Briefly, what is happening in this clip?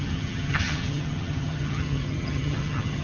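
Wood fire in a split-log stove crackling under a pot.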